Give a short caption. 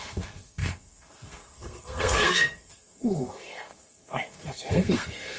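Enamelware plates set down and stir-fry scraped from a pan onto them with a spatula: irregular clinks, clatters and scrapes of metal and enamel.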